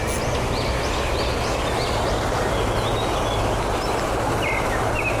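Outdoor ambience: a steady rushing noise, with a bird singing a quick run of short repeated notes in the first half and a few short chirps near the end.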